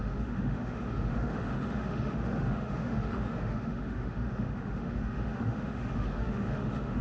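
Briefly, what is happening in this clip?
Heavy rain beating on a car's roof and windshield, heard from inside the cabin: a steady, dense hiss and rumble that is strongest in the low end.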